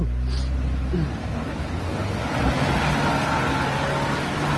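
BAIC BJ40 SUV's engine running hard under load as it climbs a steep mud slope, its revs held steady and edging up a little about halfway through. The tyres are churning through mud.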